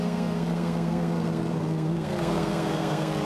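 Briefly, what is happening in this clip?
Camera drone's motors and propellers humming, their pitch wavering up and down as the drone manoeuvres, over wind rushing across the microphone.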